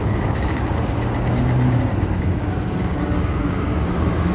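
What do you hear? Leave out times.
Steady low engine rumble.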